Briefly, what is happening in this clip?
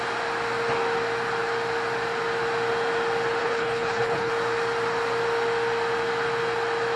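Steady machine hum: one constant mid-pitched tone over an even hiss, unchanging throughout.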